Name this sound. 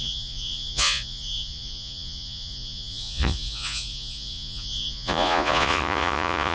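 rooster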